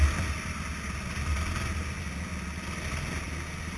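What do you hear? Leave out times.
Go-kart engine running flat out and backing off with the throttle, heard from the driver's helmet camera with wind rush.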